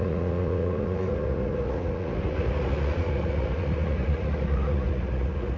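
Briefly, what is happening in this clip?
Suzuki Bandit 1250S inline-four engine heard from on board while riding.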